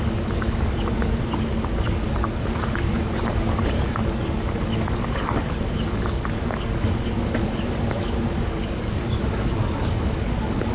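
Steady humming of bees working a flowering linden tree, with many short bird chirps scattered over it.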